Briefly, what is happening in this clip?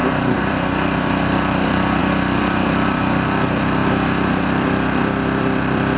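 Mud Buddy surface-drive mud motor on a canoe, running low.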